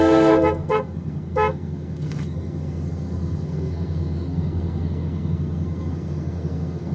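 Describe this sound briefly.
Norfolk Southern diesel locomotive sounding its air horn at a grade crossing.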